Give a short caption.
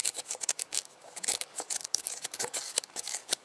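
A wooden stick scraping and gouging charred wood out of a fire-burnt hollow in a log round, loosening the charcoal to clean out and deepen the bowl.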